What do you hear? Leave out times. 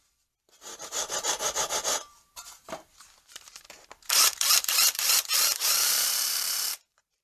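Workshop tool sounds.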